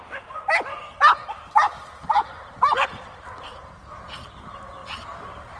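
Dog barking: about seven short barks in quick succession over the first three seconds, then it stops.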